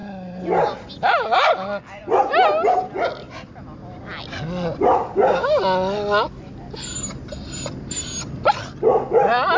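Small dogs barking in repeated bursts, some calls drawn out and wavering in pitch.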